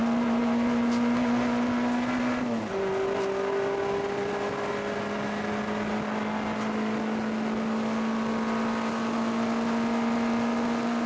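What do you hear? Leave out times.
A VW Rabbit race car's inline-four engine running hard at high revs, heard from inside the cabin.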